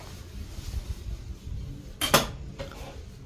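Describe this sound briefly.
Kitchen knife chopping an onion on a wooden cutting board.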